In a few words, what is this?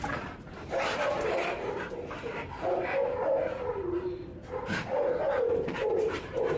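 dog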